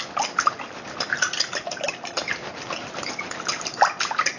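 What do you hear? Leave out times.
Metal fork beating a liquid egg mixture in a glass bowl, its tines clicking quickly and repeatedly against the glass.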